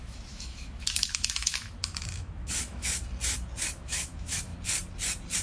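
Aerosol can of Yamaha outboard touch-up paint sprayed in about a dozen short hissing bursts, some four a second, dabbing small amounts onto the cowling. Before it, about one and a half seconds in, a brief rattle of sharp clicks.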